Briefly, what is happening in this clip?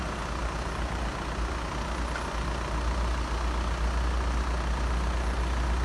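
Steady low rumble of road vehicles idling at the closed crossing.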